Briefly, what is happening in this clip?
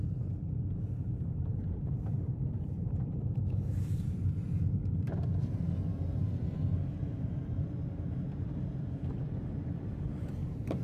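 Road and engine rumble of a moving car, steady and low, with a constant hum.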